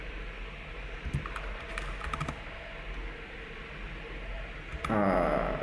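Scattered computer keyboard and mouse clicks over a low steady hum, with a quick cluster of clicks about two seconds in.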